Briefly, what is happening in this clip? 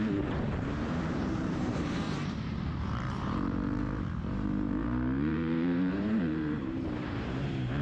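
Several motocross bikes racing, their engines revving up and down with many pitches rising and falling over one another.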